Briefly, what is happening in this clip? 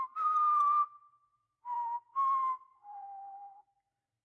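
Man whistling a slow tune through pursed lips: several short held notes in phrases with pauses between.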